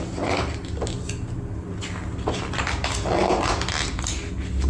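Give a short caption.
Pages of a large hardback photo book being turned one after another.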